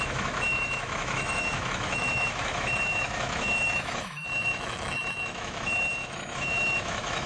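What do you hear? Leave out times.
A 1992 Ford F800 dump truck's engine running as the truck moves.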